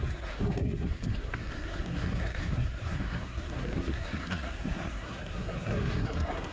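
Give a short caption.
Mountain bike riding down a rough downhill trail: wind rushing on the microphone and tyres rolling over dirt and stones, with many small rattles and knocks from the bike over the bumps.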